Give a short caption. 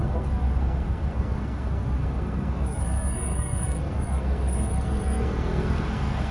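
Steady city road traffic: cars, vans and motorbikes passing on a busy street, with a deep, continuous rumble.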